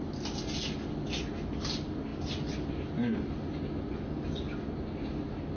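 Small wet mouth clicks and lip smacks from tasting a balsamic vinaigrette, followed about three seconds in by an appraising 'hmm', over a steady low hum.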